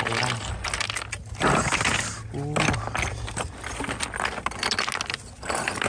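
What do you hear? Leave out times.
Loose stones clinking and clattering against each other as hands shift and lift them, in many short, irregular knocks.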